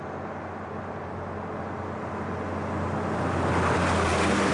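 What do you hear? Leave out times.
Fast traffic on a trunk road: a continuous rush of tyres and engines as vehicles pass one after another.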